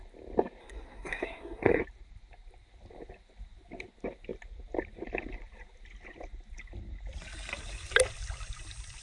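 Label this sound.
water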